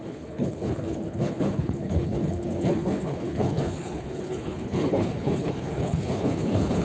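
Inside a Paris RER C commuter train car as it gets under way: the rumble and clatter of the wheels and running gear grows steadily louder as the train picks up speed, with wheel clicks over the rail joints.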